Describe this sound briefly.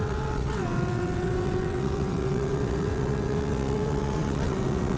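Tuned Honda CBR 600F inline-four engine pulled hard through the gears.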